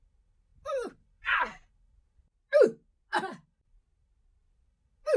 goblin fighting
Some fighting sounds (voicing) a goblin might make. Recorded on Zoom H2, only effect: raised voice by three semi-tones.
agression, attack, fight, gnome, goblin, gollum, imp, oof, whump